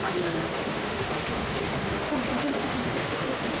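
Steady rain falling, an even hiss that holds level throughout, with faint voices in the background.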